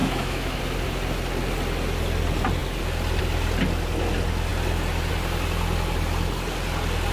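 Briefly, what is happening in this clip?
JCB backhoe loader's diesel engine running steadily, a low even drone.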